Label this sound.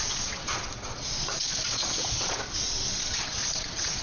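spray can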